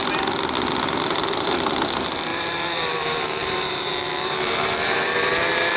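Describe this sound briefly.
Several Weston UK Velocity 50 model aircraft engines being run up.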